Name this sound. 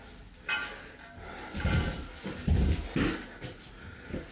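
dip bars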